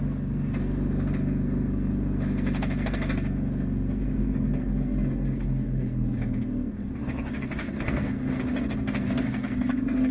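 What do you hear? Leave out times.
A Scania N230UD OmniCity double-decker bus's diesel engine running, heard from inside on the upper deck as the bus drives. Rattling and road noise come and go in bursts over the steady engine note.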